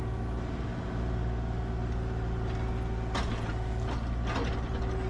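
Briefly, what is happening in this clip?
Excavator engine revving up and running steadily at high revs while backfilling the tank hole.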